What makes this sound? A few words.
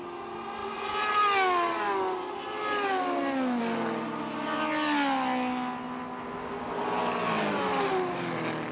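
race car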